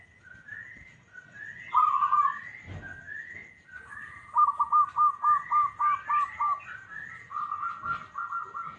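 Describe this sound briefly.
Zebra doves (perkutut) cooing: a few single loud coos and several runs of rapid staccato notes, with softer, higher chirps between them.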